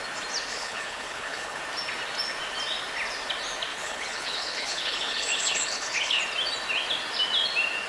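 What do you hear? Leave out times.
Several small songbirds singing faintly on and off in a woodland, short high chirps and warbled phrases overlapping, busier in a couple of stretches, over a soft steady hiss of background.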